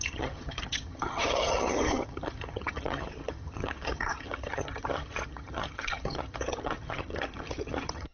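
Close-up chewing and biting of sea snail meat, with many short wet clicks and smacks and a louder noisy stretch of about a second about one and a half seconds in. The sound cuts off suddenly near the end.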